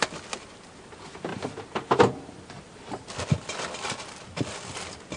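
Plastic cling wrap crinkling as it is stretched and pressed down around the rim of a stainless steel mixing bowl, in scattered soft crackles. The loudest comes about two seconds in.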